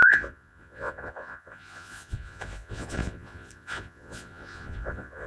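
Budgerigars: one short, loud whistled call that wavers up and down at the very start, then faint soft chirps and small clicks.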